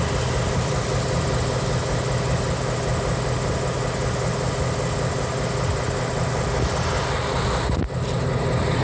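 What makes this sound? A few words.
diesel locomotive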